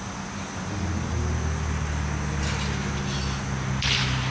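Steady low engine hum of road traffic. Near the end comes one sharp crack as the pitched baseball arrives at home plate.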